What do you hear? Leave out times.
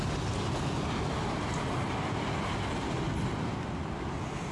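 Ocean surf washing on a beach, with wind on the microphone.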